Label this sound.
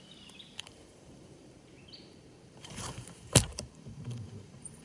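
rifle shot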